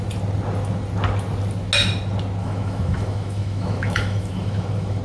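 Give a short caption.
A ladle stirring soup in a ceramic pot: liquid sloshing, with a few sharp knocks of the ladle against the pot, over a steady low hum.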